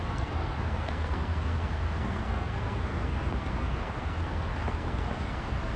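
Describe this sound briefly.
Steady rushing noise of the rain-swollen LA River flowing through its concrete flood channel, mixed with a low traffic rumble from a road bridge.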